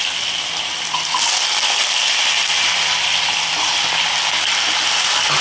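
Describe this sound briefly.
Diced potatoes, freshly drained from water, dropped into smoking-hot oil in a nonstick kadhai, sizzling loudly at once.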